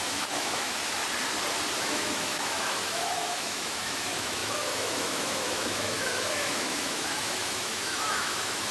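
Steady rushing hiss of water spraying and splashing in an indoor swimming pool, with faint voices over it.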